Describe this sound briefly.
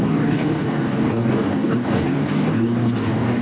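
Several demolition derby cars' engines running loud together, their pitches rising and falling as the drivers rev and ram one another.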